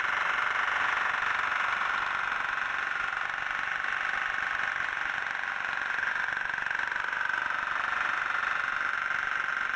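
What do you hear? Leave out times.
Winsun 186F 13 hp single-cylinder air-cooled diesel engine (456 cc) running steadily at half throttle, having just started on its electric starter.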